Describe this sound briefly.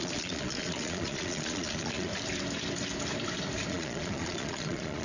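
Chicken, capsicum and sun-dried tomatoes sizzling in a hot aluminium pot as half-and-half cream is poured in.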